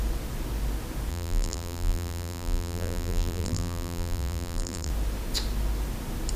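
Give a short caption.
Computer mouse clicking: about a dozen light clicks, many in quick pairs, over a steady low hum.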